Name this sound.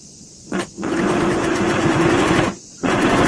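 sewing machine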